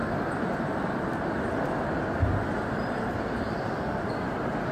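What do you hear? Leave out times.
Steady, indistinct background hubbub of distant voices mixed with a constant hum of hall noise.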